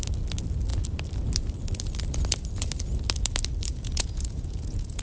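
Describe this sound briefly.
Wood logs burning in a fireplace: many irregular crackles and pops over a steady low rumble of the flames.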